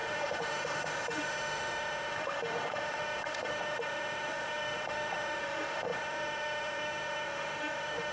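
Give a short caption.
Scuba diver's regulator breathing underwater.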